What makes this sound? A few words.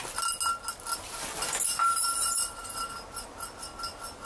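bell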